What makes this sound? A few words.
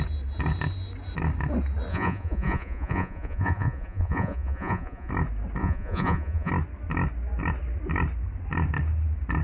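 pig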